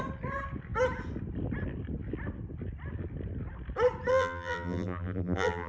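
Blue lacy dogs barking in bursts while holding a sounder of hogs at bay. Short, sharp barks come in clusters at the start, again about three and a half seconds in, and near the end, with a quieter gap between.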